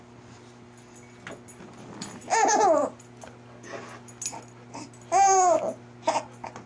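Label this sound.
baby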